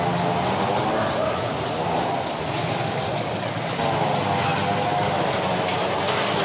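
Steady outdoor background noise with a constant high-pitched hiss and a low hum, and a brief rustle or knock about six seconds in.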